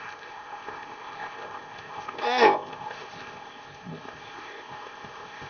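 An African elephant calf gives one short, high-pitched trumpet about two and a half seconds in, over faint splashing of water.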